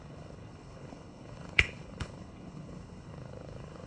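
A cat purring faintly and steadily, with two sharp clicks a little under half a second apart about halfway through.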